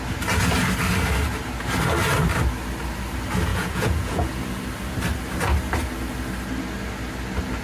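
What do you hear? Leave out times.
A wooden block being slid, pressed and set down on a cedar guitar top: scattered light knocks and clicks.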